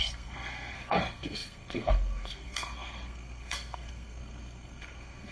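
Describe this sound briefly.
Scissors snipping into a squishy ball filled with water beads: about half a dozen sharp, irregular snips.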